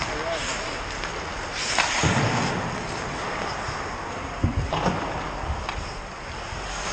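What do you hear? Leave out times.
Ice hockey play heard from the bench: skates scraping over the ice, with a few sharp knocks of stick and puck.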